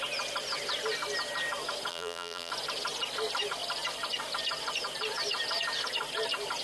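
Outdoor bush chorus of several birds calling together: a low two-note call repeats about once a second over many quick, high descending chirps and a fast, continuous pulsing trill.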